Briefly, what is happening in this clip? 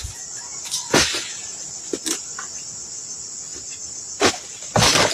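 A steady, high insect chorus drones throughout, with a few sharp knocks and thumps over it.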